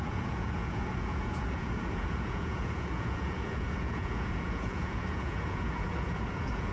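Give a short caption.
Cabin noise of an E7 series Hokuriku Shinkansen pulling out of a station: a steady low rumble of running noise with a faint motor whine slowly rising in pitch as the train gathers speed.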